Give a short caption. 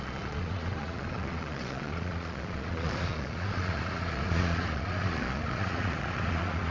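Large truck engine idling steadily, a low hum under outdoor noise, with a few short knocks over it.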